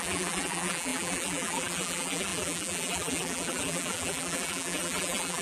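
Steady rushing of muddy floodwater flowing across a street, with rain falling.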